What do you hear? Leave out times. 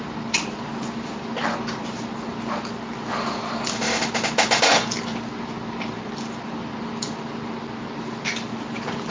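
Mouth sounds of a man eating pizza.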